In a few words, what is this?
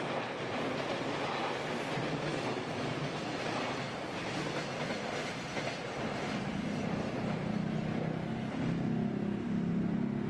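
freight train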